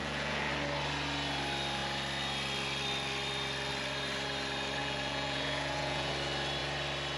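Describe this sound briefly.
Diesel engine of a Toro Greensmaster 3250-D ride-on greens mower running at a steady speed.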